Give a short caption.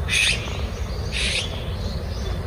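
Azure-winged magpies giving four short, scattered calls over a steady low background rumble.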